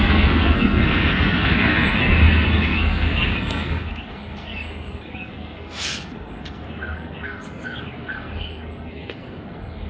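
A freight train's steady rolling rumble fades away as the train recedes, dropping off about three and a half seconds in. Afterwards there is quiet outdoor ambience with birds chirping in short repeated calls, and a brief hiss about five and a half seconds in.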